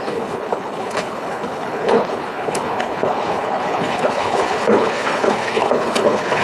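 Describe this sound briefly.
Sharp plastic clicks and snaps as the interior trim cover of a 2008 Honda CR-V's rear hatch is pried loose with a screwdriver and fingers, its push-pin clips popping out one by one.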